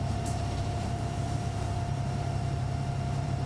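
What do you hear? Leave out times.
Van Hool AG300 bus with a DAF PR228S diesel engine running steadily, heard from inside the passenger cabin: an even low drone with a thin steady whine above it and the odd faint rattle click.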